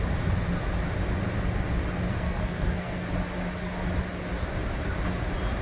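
Tilt-tray tow truck's engine running steadily in a low hum as its winch pulls a damaged car up the tilted tray, over a rumble of street traffic.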